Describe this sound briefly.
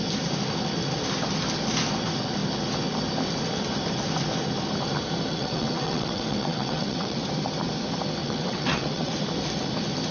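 Pot of soup at a rolling boil, bubbling steadily with a constant low hum.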